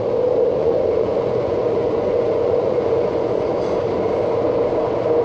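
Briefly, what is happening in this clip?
Alstom Metropolis driverless metro train running at speed through a tunnel, heard from inside the passenger car.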